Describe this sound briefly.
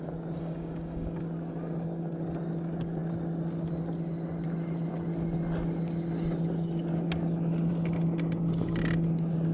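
Boat motor running steadily with a low, even hum that slowly grows louder.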